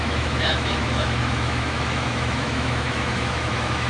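A steady low mechanical hum with a hiss over it, like a motor running.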